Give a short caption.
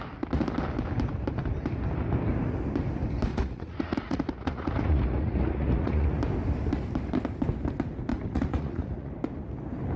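Aerial fireworks display: shells burst in a dense, unbroken run of sharp bangs and crackles over a constant low booming.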